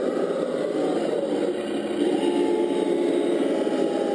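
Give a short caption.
Simulated engine sound of an RC scale Land Rover Defender D90 truck, rising and falling in pitch with the throttle as it drives.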